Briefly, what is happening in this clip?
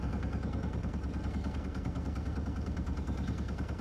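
A boat's engine running steadily at close range, with a fast, even pulsing beat.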